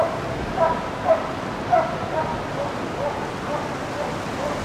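Norwegian elkhound barking in a steady rhythm, a little over two barks a second, the barks growing fainter after about two seconds: a bay bark, the dog holding a moose at bay.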